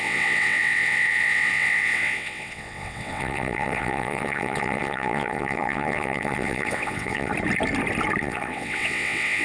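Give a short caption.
Scuba diver's breathing through a regulator underwater: a hissing inhale alternating with long gurgling rushes of exhaled bubbles, in several slow breaths separated by brief pauses.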